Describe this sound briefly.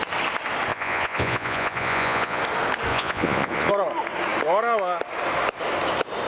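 Table tennis ball clicking off the bats and bouncing on the table in a series of sharp taps, over a steady murmur of voices in a large hall.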